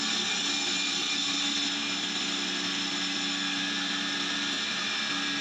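Belt-driven electric flour mill (atta chakki) running at full speed: a steady high whine over a low hum. The whine stops rising and levels off right at the start, as the grinder reaches running speed.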